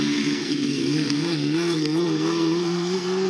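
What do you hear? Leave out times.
Engines of several racing ride-on lawn mowers running together, their pitches repeatedly rising and falling as the mowers speed up and slow down around the track.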